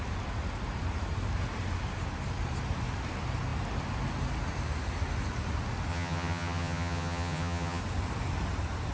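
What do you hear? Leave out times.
Steady outdoor city ambience: a low rumble of distant road traffic and wind with an even hiss over it.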